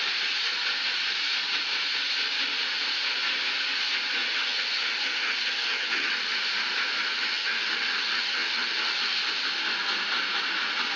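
Steady hiss of steam from Texas State Railroad 2-8-0 steam locomotive No. 300, blowing from its open cylinder cocks as it works up a grade.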